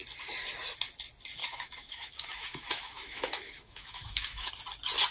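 Hands opening and handling a liquid lipstick and its small packaging: light rustling and crinkling with small clicks and scrapes, and a louder rustle near the end.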